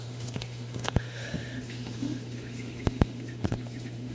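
Aquarium water trickling with irregular drips and plops, over a steady low electrical hum from the tank's equipment.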